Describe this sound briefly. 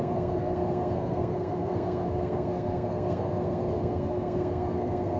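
Colormaq LCA12 11.5 kg top-loading washing machine spinning its basket: a steady motor and drum hum with constant tones held throughout.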